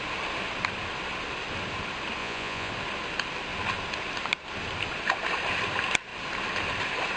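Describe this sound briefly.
Fast river water rushing steadily over rocks.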